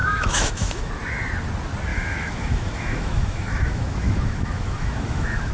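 Wind rumbling on the phone's microphone, with a wavy whistled bird call at the start and a string of short, caw-like bird calls about once a second after it. A brief knock sounds about half a second in.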